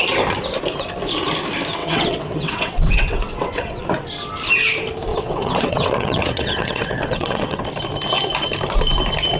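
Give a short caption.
Plastic toy dump truck rolling across a tiled floor, its wheels and body rattling with irregular clicks and knocks under the load of parrot chicks.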